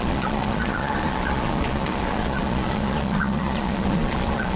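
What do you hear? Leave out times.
Eurasian nuthatch pecking at peanuts in their shells: scattered light, irregular taps and ticks, over a steady low background rumble.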